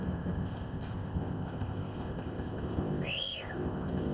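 Toyota LandCruiser 79 series ute's engine running as the ute rolls slowly, growing gradually louder as it comes closer. A short high chirp that rises and falls comes about three and a half seconds in.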